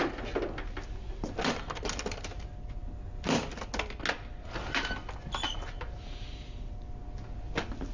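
A handful of sharp knocks and metallic clinks spread over several seconds, a couple of them ringing briefly, as a perforated metal wall panel is worked loose and lifted off.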